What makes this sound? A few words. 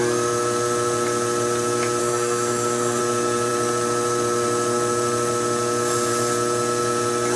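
lathe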